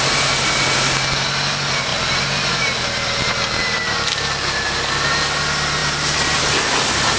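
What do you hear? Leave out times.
Lifted 1993 Jeep Wrangler YJ's engine running at low speed as it crawls over logs and rocks on a steep dirt hill climb, with a river's steady rush underneath.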